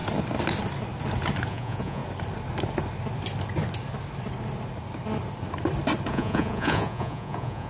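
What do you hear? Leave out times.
A taped plastic parcel being cut open with scissors and handled: crinkling plastic wrap and tape, with scattered sharp snips and clicks.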